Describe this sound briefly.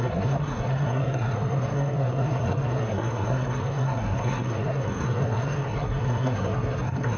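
Unlimited hydroplane's turbine engine running at racing power, heard onboard: a steady whine over a deep rumble.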